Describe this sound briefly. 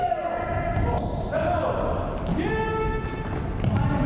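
Live basketball game sound in a large gym: a ball bouncing on the hardwood and players' voices calling out, with the hall's echo.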